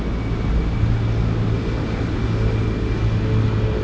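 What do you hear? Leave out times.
Street traffic: a vehicle engine idles with a low steady hum.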